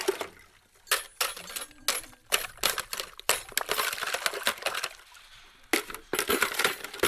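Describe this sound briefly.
Ice in a frozen livestock water bucket being broken up with a wooden stick: crunching and clinking of ice shards knocking together in the water, in several bouts of jabbing and stirring.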